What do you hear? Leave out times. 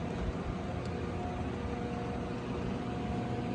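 TOS SU100 engine lathe running under power, its headstock gearing giving a steady multi-toned whine.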